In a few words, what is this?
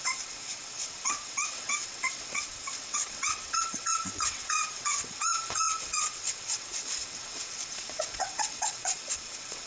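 puppy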